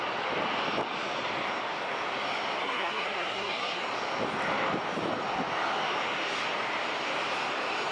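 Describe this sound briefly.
Fokker 100 jet's two rear-mounted turbofan engines running steadily at low power while the airliner taxis and lines up on the runway: an even, loud jet rush with no spool-up to take-off thrust.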